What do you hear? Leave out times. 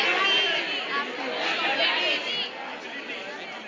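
Many audience voices calling out answers at once, overlapping into chatter in a large hall.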